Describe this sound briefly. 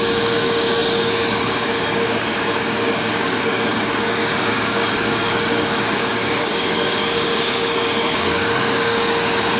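Upright bagless vacuum cleaner running steadily with a constant whine, its hose nozzle drawn over a mesh air filter.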